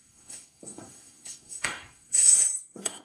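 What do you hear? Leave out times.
Kitchen utensils handled on a table: a few light taps and clicks.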